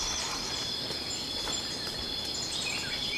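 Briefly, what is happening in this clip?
Forest ambience: a steady high-pitched insect drone with frequent short bird chirps and a whistled call.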